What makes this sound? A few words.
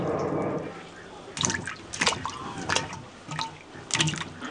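pouring water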